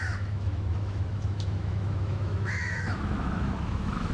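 A crow cawing, two harsh calls about three seconds apart, over a steady low hum.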